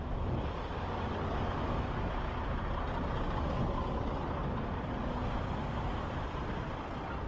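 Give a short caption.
Semi-truck diesel engine idling with a steady low rumble.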